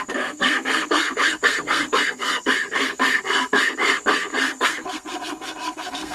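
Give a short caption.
Hand saw with a thin spiral wire blade rasping through a wooden plank in quick, even back-and-forth strokes, cutting a round hole.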